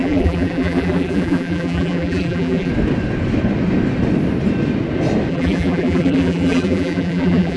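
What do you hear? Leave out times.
Freight train cars rolling past loudly: a steady rumble of steel wheels on rail with repeated clicks over the rail joints.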